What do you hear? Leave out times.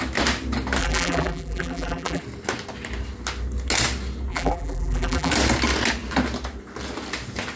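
Irregular plastic clicks, knocks and clunks as a laser printer's covers are opened and its cartridge unit is pulled out and handled by hand.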